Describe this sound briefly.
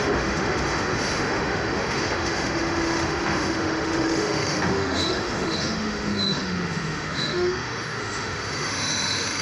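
Cabin noise of a moving city bus: a steady rumble of engine and road, with a low whine that shifts in pitch and a few sharp rattles and knocks.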